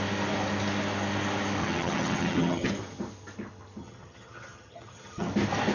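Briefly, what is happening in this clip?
Samsung WF80 front-loading washing machine tumbling its load during the final rinse.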